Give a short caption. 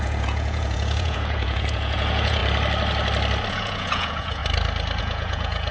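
IMT 539 tractor's three-cylinder diesel engine running steadily while pulling a mouldboard plough through the soil.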